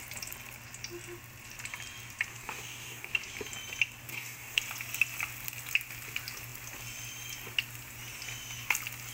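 Food deep-frying in a pan of hot oil: faint steady sizzling with many small scattered pops and crackles.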